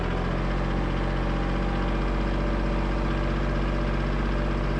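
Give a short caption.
Kubota L2501 compact tractor's three-cylinder diesel engine running steadily while the tractor drives, heard close up from its hood.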